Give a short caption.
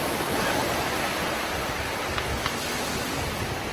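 Small sea waves washing up onto a sandy beach.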